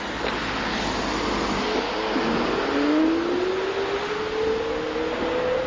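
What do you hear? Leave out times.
Lime rental electric kick scooter being ridden.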